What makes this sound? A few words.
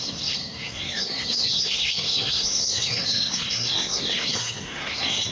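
birds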